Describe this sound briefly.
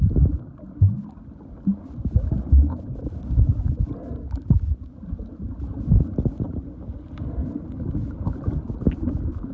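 Muffled underwater noise from a submerged camera: a low, uneven rumble of moving water with frequent dull knocks and surges.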